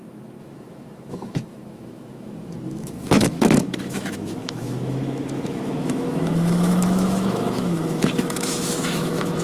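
Car engine and tyre noise heard inside the cabin as the car pulls away from a standstill and speeds up, the engine note rising and then stepping down once. Two loud knocks about three seconds in.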